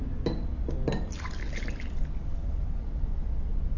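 Brewed tea poured from a glass jug into a small glass mug, splashing and filling it, with a few light clicks near the start.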